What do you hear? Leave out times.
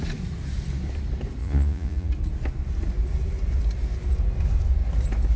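Jeep Wrangler driving over a rough, rocky dirt trail, heard from inside the cab: a steady low engine and tyre rumble with scattered rattles and knocks from the bumpy ground.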